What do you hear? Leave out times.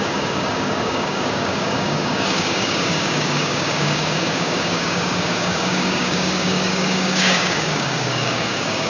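Vacuum feeder (vacuum conveyor) running, its pneumatic vacuum pump drawing powder up a suction hose with a steady loud rushing and a thin high whistle.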